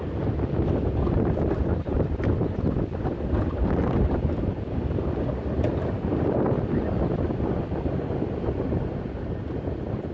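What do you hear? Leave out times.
Wind buffeting the microphone over the rumble of a pickup truck driving on a rough dirt road, heard from its open back, with occasional knocks and rattles.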